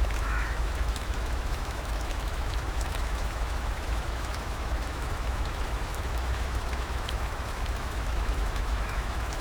old tree, river Drava, Loka - rain
Starše, Slovenia, 22 February 2015